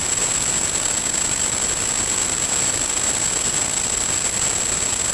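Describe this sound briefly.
Steady radio static hiss, heavier in the highs, with a constant high-pitched whine on top: the empty audio channel of an analog FPV video link recorded at the receiver.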